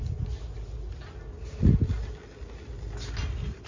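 Steady low hum of store background noise, with one dull thump about two seconds in and faint handling rustles.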